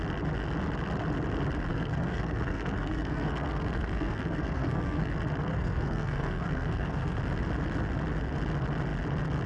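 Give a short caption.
Steady rushing noise of wind and road on a camera mounted on a racing bicycle while riding.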